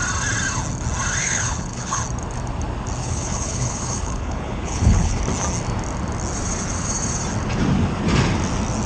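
Spinning reel being cranked to bring in a hooked fish, its whir coming in spells of about a second, over a steady low rumble, with one short thump about five seconds in.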